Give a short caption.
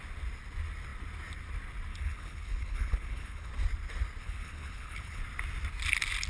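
Wooden krňačka sledge sliding down a packed-snow track.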